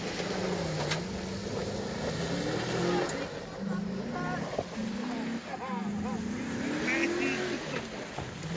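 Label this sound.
truck engine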